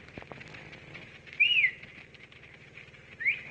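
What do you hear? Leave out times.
Loud, short whistled notes that rise and fall in pitch.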